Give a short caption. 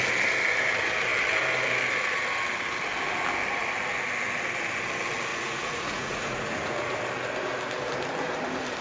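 HO-scale model train, a Roco DB class 110 locomotive with passenger coaches, rolling along metal track.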